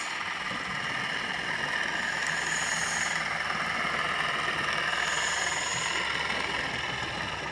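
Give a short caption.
Underwater sound of a scuba diver breathing through a regulator.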